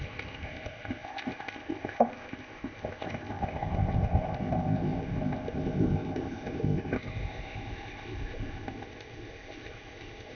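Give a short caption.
Muffled underwater water noise picked up by a GoPro inside its waterproof housing.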